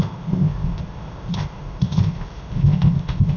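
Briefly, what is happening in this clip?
Typing on a computer keyboard: short, irregular keystrokes and clicks, a few at a time.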